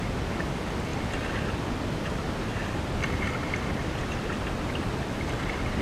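Kayak paddle dipping into slow river water, with faint small splashes and drips over a steady low rumble.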